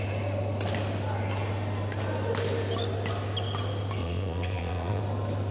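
Badminton doubles rally: sharp racket-on-shuttlecock hits at an irregular pace, with short squeaks of court shoes on the mat, over a steady low hum.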